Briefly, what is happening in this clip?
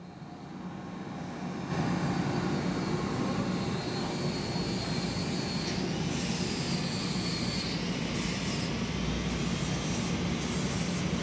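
Steady, loud machine drone of an engine running.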